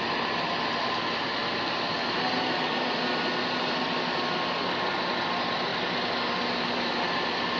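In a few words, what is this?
truck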